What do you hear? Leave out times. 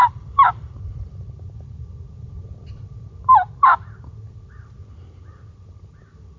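Turkey yelping: a quick run of eight loud yelps.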